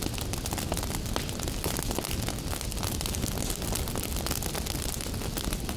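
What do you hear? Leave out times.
Wood fire crackling: frequent sharp pops and snaps over a steady hiss with a low rumble.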